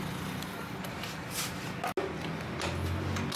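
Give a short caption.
Hammer tapping on steel.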